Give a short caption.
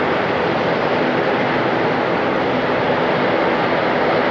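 Airbus A330-200's Rolls-Royce Trent 700 turbofan engines running at taxi idle as the airliner rolls past.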